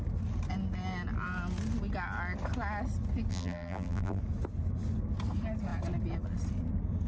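Steady low rumble inside a car cabin, with plastic packaging crinkling and papers rustling as they are handled.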